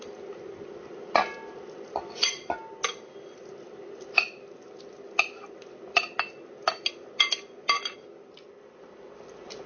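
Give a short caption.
A metal spoon clinking and scraping against a ceramic plate and the rim of an enamelled cast-iron pot as marinated chicken pieces are pushed into the sauce.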